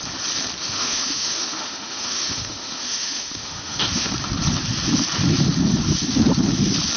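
Footsteps through a dense thicket of leafy shrubs, with branches and leaves swishing against the walker's legs. It gets louder about halfway through.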